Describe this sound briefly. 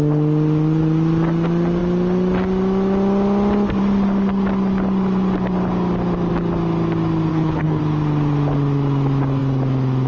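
Ford AU Falcon's 4.0-litre inline-six through Pacemaker 4480 extractors, a high-flow cat and a 2.5-inch catback exhaust, its note climbing and falling as the revs rise and drop several times.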